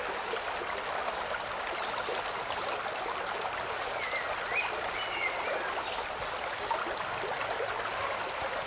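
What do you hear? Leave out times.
Shallow rocky stream running steadily, water babbling and splashing over and around stones, with a few brief louder splashes. A few short high chirps sound now and then.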